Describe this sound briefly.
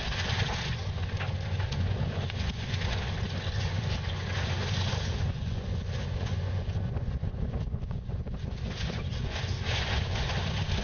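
Komatsu PC360LC hydraulic excavator's diesel engine running steadily while its bucket and thumb tear down a wood-frame house.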